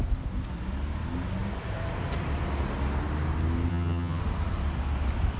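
2017 Yamaha YZF-R6's 600 cc inline-four engine running steadily at low revs through an aftermarket Akrapovic exhaust, with a deep, even exhaust note.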